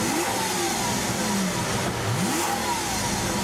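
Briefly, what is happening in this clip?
Lamborghini Aventador LP700-4's V12 engine revved while stationary.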